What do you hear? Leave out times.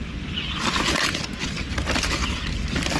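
Fresh green leaves rustling and crinkling as they are folded and pressed into a clay cooking pot by hand, in a dense run of small irregular crackles and taps.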